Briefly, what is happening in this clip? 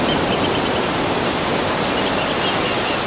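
Waterfall rushing steadily. Over it, a small bird sings long runs of quick, high chirps in several bouts.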